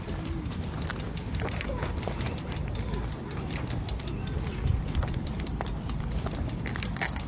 Soundscapes > Urban
bicycle wheels and the outside
Repetative "clicking" of the wheels on the bicycle. Walking steps and voices in the background. Recorded with recording app on phone (oppoA CPH2333)
bicycle, urban